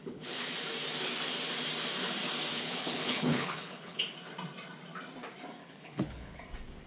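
Kitchen tap running in a strong stream for about three seconds, then shut off with a knock, followed by a few clinks and low thuds.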